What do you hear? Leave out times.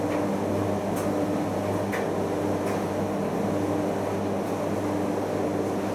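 Primus FX105 commercial washing machine running its final rinse, its drum tumbling a wet duvet over a steady motor hum.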